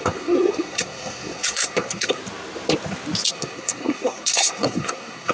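A plastic power strip and tools being handled on a table: irregular clicks and knocks, with a brief jangling rattle about four and a half seconds in.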